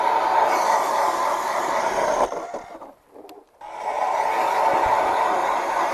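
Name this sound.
ice auger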